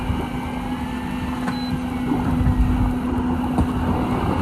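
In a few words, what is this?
motor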